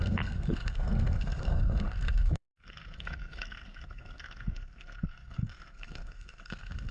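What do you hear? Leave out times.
Underwater sound picked up by a camera in a waterproof housing: a steady low rumble of moving water with frequent small clicks and crackles and a faint steady whine.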